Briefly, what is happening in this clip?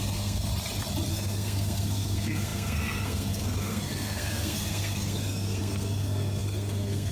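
Aquarium water circulating, with the steady low hum of its pump under an even wash of running water.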